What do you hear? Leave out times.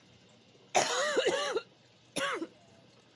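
A person coughing and clearing their throat close to the microphone in two bouts.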